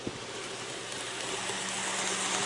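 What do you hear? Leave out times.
Kato N scale Santa Fe El Capitan passenger train running on the layout track.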